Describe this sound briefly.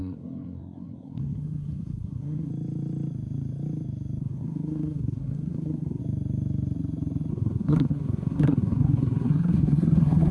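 Honda Grom's 125 cc single-cylinder engine revving and running as the small motorcycle rides by, its pitch climbing and falling with the throttle again and again across several cut-together clips.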